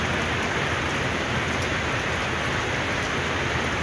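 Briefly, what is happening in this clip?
Steady rain falling and pattering on surfaces, with a few sharper drops standing out now and then.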